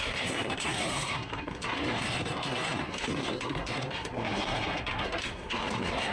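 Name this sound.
tow chain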